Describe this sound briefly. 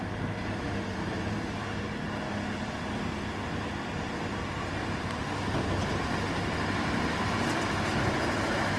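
Mercedes-Benz SK 3544 dump trucks running on a dirt haul road, a steady heavy diesel engine hum throughout.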